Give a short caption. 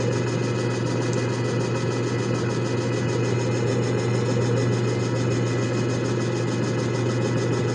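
JFJ Easy Pro disc repair machine running a repair cycle on its two-minute setting: a steady motor hum with a whirring rush as the disc spins.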